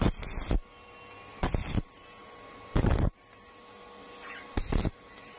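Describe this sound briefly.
Stick-welding arc from an E6013 electrode at about 75 amps, struck and broken again and again.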